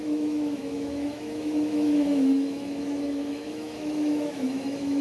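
Upright vacuum cleaner running, a steady motor hum whose pitch sags briefly a couple of times.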